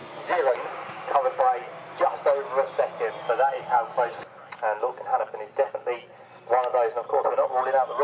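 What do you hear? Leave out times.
Circuit public-address commentary: a man's voice talking almost without pause, with only short breaks.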